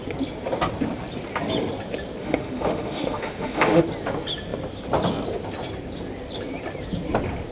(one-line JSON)
{"title": "Saint-Martin-de-Ré, France - The marina", "date": "2018-05-20 07:30:00", "description": "The very soft sound of the marina during a quiet low tide, on a peaceful and shiny sunday morning.", "latitude": "46.21", "longitude": "-1.37", "altitude": "2", "timezone": "Europe/Paris"}